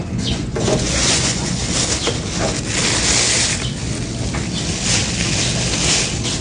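Thin clear plastic bag crinkling and rustling as it is pulled off a boxed electric sandwich/donut maker, busiest in the middle.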